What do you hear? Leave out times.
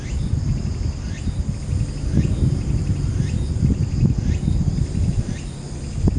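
Outdoor ambience: insects trilling steadily high up.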